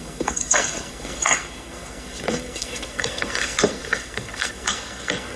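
A few footsteps of boot heels on a hard floor, then a run of irregular clicks and knocks as a telephone receiver is picked up and the phone is handled.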